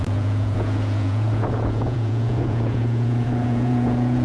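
Outboard motor on a small aluminium fishing boat running steadily with an even, pitched engine hum.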